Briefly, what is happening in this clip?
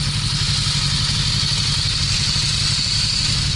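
Motorcycle engine running steadily at low speed on a rough dirt track, heard from the rider's own bike along with wind noise.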